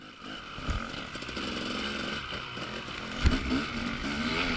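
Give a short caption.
Enduro dirt bike engine revving up and down over and over as it is ridden along a rough singletrack trail. A few sharp knocks come through.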